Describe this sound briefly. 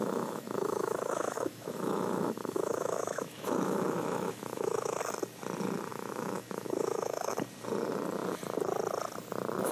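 Domestic cat purring while asleep.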